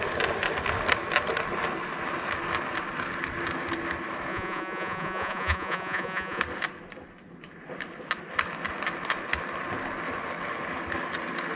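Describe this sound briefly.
OO gauge model train running on the track, its wheels clicking over the rail joints above a small motor's whirr.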